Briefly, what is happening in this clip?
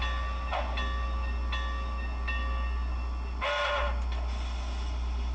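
Sound-decoder steam locomotive (SoundTraxx Tsunami2) in an HO model.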